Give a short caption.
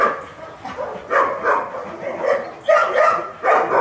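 Dog barking repeatedly.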